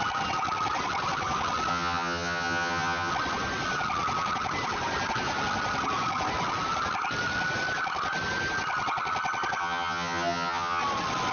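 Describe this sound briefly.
Several police car sirens wailing at once, their pitches rising and falling out of step with one another, over a steady hiss.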